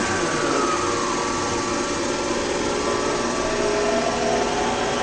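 Hokuetsu Express HK100-series electric train moving alongside the platform: a steady rumble of wheels and running gear with an electric motor whine. The whine glides down about half a second in, then rises steadily in pitch in the second half as the train gathers speed.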